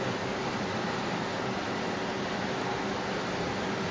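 Steady background noise: an even hiss with a faint constant hum, such as an air conditioner or fan running in a small room, with no other sound standing out.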